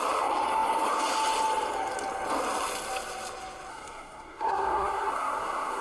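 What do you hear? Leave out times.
Anime trailer soundtrack playing faintly.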